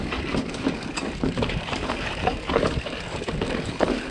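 Mountain bike rolling slowly down a rocky trail section, tyres, frame and drivetrain rattling over the rock. Irregular knocks and clatters over a steady low rumble.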